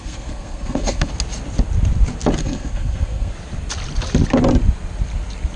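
A few scattered knocks and thuds of fish and knives against a plastic fish-cleaning table while fish are being filleted, over a steady low rumble.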